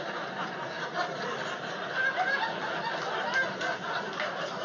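Audience laughing at a comedian's joke, many voices laughing together.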